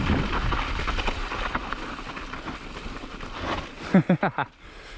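Mountain bike rolling fast over loose gravel and rock: a steady rushing of tyre crunch, bike rattle and wind noise on the microphone. About four seconds in, a few short wavering pitched sounds cut through, and the noise drops off near the end as the bike slows.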